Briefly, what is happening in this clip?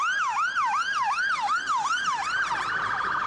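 Fire engine siren. It finishes a long slow wail.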